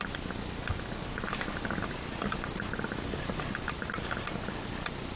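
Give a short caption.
Rummaging through rubbish: irregular light clicks, rustles and small knocks of objects being handled and shifted.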